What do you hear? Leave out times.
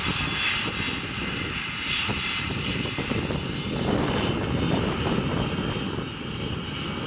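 A McDonnell Douglas MD-80-series airliner's rear-mounted Pratt & Whitney JT8D turbofans running at taxi power, a steady jet noise with high whistling turbine tones that shift in pitch.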